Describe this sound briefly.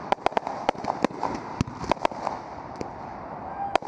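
Consumer fireworks display: cakes, comets and peony shells launching and bursting in quick succession. A dense run of sharp bangs goes on throughout, with crackling between them.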